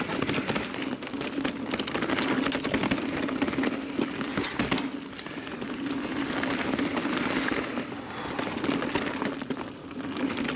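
Kona Process X mountain bike ridden downhill on a rough, snowy trail: steady tyre noise with constant clicking and rattling from the chain and frame over bumps, and a steady buzz that fades and returns several times.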